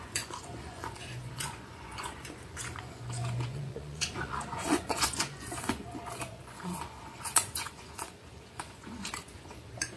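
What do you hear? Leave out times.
Close chewing and biting of a mouthful of hamburger patty and spaghetti, with many short wet smacks and clicks scattered throughout, mixed with a fork and knife tapping on the plate.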